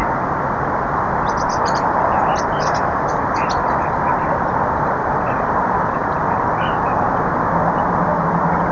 вулиця Ємельянова, Костянтинівка, Донецька область, Украина - Звуки у реки
Морозная свежесть и звуки атмосферы на берегу реки в промышленной зоне
Kostiantynivka, Donetska oblast, Ukraine, December 2018